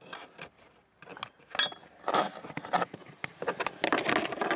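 Handling noise of a camera tripod being worked into the cramped space behind a dashboard: hard plastic and metal knocking, clicking and scraping. It is sparse at first and turns into a busy run of knocks and scrapes from about two seconds in, with one short ringing clink near two seconds.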